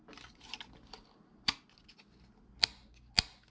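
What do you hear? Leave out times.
Scattered sharp hard-plastic clicks and a few knocks as a walkie-talkie and its belt clip are handled.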